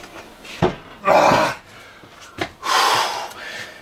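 A heavy wood stove knocks sharply twice as it is shoved into place, and each knock is followed by a loud, heavy exhale of a man straining under the load.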